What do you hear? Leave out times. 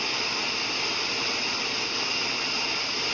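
Countertop blender running at steady speed, puréeing kale, fruit and coconut water into a smoothie: a loud, even motor whine.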